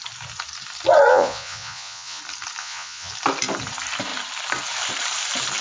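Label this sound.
frying food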